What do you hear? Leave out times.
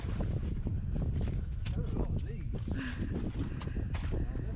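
Wind rumbling on the microphone, with repeated short crackling rustles and a few faint voices.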